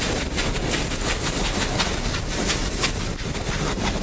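Excursion train under way behind a Baldwin 2-8-2 steam locomotive, heard from a riding passenger car: a steady rumble of the cars and wheels on the rails with scattered sharp clicks, and wind buffeting the microphone.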